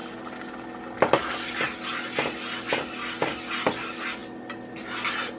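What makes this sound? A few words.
cookware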